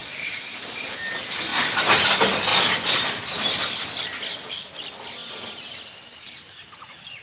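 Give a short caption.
Goods train wagons rolling past on the rails.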